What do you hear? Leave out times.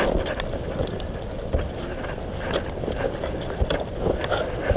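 Ice axe picks swung into hard snow and crampons kicking in.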